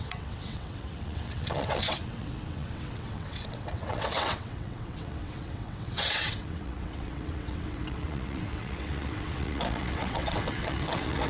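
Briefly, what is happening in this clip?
Narrow steel tuckpointing tool scraping wet mortar off a mortar board and pushing it into the joints of a block wall.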